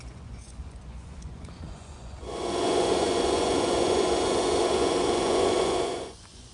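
NetGain Warp 11 brushed DC electric motor spun unloaded on a 12-volt battery: it comes up to speed about two seconds in, runs for about four seconds with a steady whine and hiss, then cuts off.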